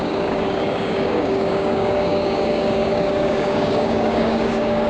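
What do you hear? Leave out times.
Colorado SuperChair detachable chairlift terminal machinery running: a steady mechanical drone with several held tones over a continuous rushing noise.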